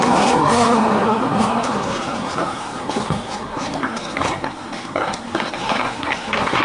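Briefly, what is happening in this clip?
Paper pages of a hardback book being turned and flipped.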